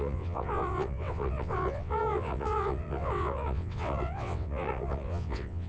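A litter of newborn puppies squeaking and whimpering while they nurse: many short, wavering high-pitched calls, one after another and sometimes overlapping.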